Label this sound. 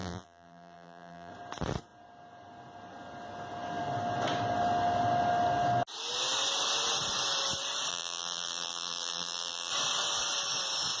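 angle grinder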